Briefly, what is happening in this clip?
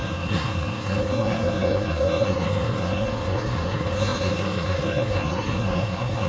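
Automatic car wash machinery running: a steady hum with a held tone over a constant rushing noise.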